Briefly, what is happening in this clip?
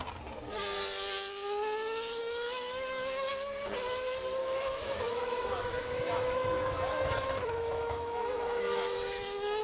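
Racing car engine running at high revs for the whole stretch, its pitch rising and falling again and again with sudden steps.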